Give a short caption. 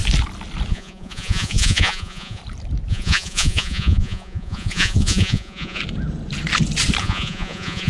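Plastic ice skimmer scooping slush and ice chips out of an ice-fishing hole.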